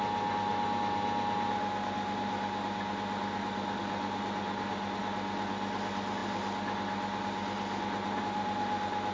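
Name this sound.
lathe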